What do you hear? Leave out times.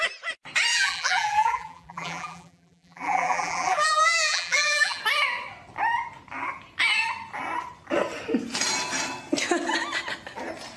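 Dogs whining and yelping in short pitched calls that rise and fall.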